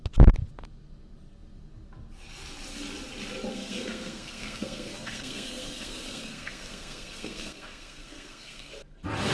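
Washbasin tap running into the sink while hands are washed, after a sharp knock under half a second in. Near the end the water stops and a much louder electric hand dryer starts up with a steady blowing noise.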